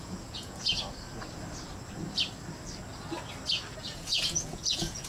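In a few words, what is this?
animal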